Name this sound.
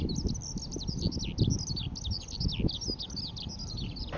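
bird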